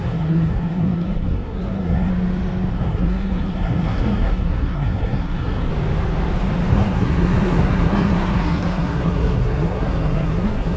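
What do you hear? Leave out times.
City street traffic noise: a steady, loud rumble with the hum of motor vehicle engines heard from a moving bicycle.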